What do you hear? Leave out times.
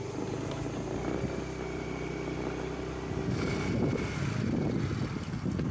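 Motorcycle engine running steadily while riding.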